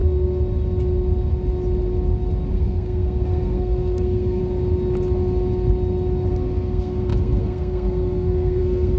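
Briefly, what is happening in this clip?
Jet airliner cabin noise on the ground after landing: the engines run with a steady whine over a low rumble as the plane rolls along the runway.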